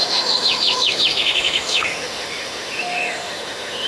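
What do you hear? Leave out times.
Dawn chorus of several songbirds singing, with overlapping chirps, whistles and trills throughout.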